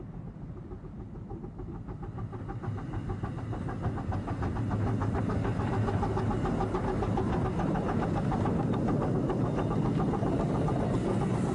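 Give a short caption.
Narrow-gauge steam locomotives double-heading a passenger train.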